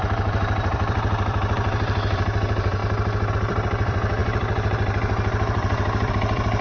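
A 2021 Yamaha TW200's air-cooled single-cylinder four-stroke engine idling steadily after a warm start, with an even, rapid beat.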